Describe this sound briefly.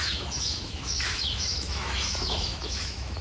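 Small birds chirping.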